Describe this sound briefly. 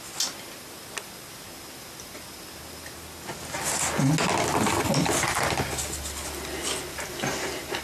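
A few light taps.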